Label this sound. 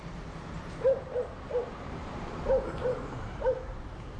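dog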